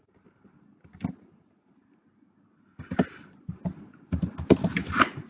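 Computer keyboard typing: a lone keystroke about a second in, then a run of quick keystrokes from about three seconds in, coming fastest near the end.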